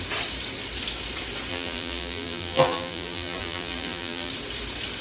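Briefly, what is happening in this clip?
Roast searing in grease in a skillet: a steady sizzle.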